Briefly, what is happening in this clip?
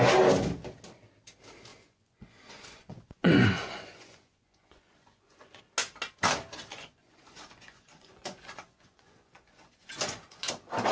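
Irregular knocks, scrapes and clatter of a tube television's hard plastic and metal parts being handled and pulled apart for scrap.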